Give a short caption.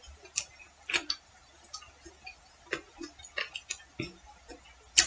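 Light, irregular clicks and taps of wooden chopsticks against a plate and a small bowl during eating.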